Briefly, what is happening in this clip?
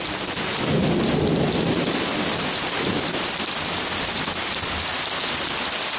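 Steady rain falling during a thunderstorm, an even hiss throughout.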